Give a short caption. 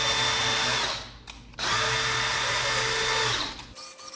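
Cordless drill spinning a ballscrew to drive a carriage along linear rails.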